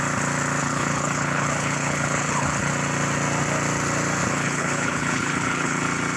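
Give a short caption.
Engine of a portable welding plant running steadily at a constant speed, a level drone that does not change.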